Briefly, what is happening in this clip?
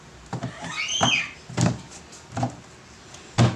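The carpet-covered front grille panel of a Crown speaker cabinet being fitted into place by hand: a short scraping squeak.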